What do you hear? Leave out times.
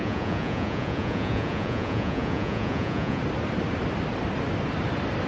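A steady, even rushing noise with no distinct events, running at a constant level.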